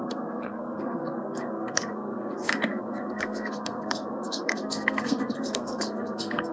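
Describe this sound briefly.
Small scattered plastic clicks and light scrapes from handling a Mega Construx dragon figure: its joints being bent into pose and its feet set down on a wooden tabletop.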